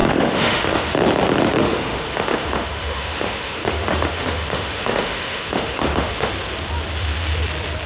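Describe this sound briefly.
Fireworks going off overhead: a rapid, irregular series of pops, bangs and crackles.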